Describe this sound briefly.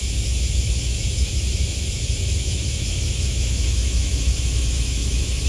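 Steady outdoor ambience: an uneven low rumble with an even high hiss over it.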